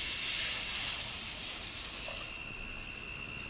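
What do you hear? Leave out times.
Night insects chirping.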